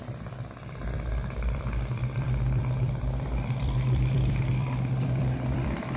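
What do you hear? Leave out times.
Harbour cleaning workboat's diesel engine running as the boat manoeuvres close alongside the quay: a steady low hum that grows steadily louder, with its propeller churning the water.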